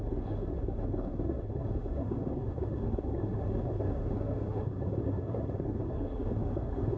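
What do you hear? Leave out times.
Steady low drone of a news helicopter's rotor and engine, heard from inside the cabin through the reporter's microphone.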